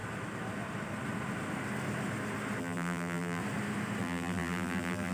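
A truck engine running steadily, its low hum growing a little louder over the last few seconds.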